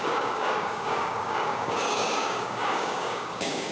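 A dog breathing noisily through a basket muzzle while being handled, with a few louder breaths, the strongest about two seconds in and another just before the end.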